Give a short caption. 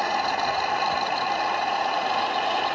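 1/14-scale RC model machinery running.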